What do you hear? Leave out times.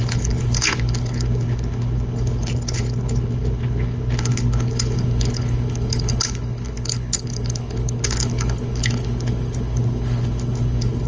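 Ice cubes clinking against a stainless steel dog bowl, with small splashes of water, as a Maltese puppy paws at them. The clinks come in bursts of rapid sharp clicks with short pauses between.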